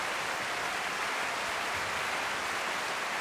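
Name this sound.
audience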